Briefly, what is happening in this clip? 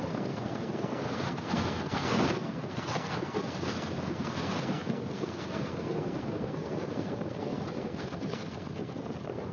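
Wind buffeting the microphone at the bow of a moving river water taxi, over a steady rush of boat engine and water.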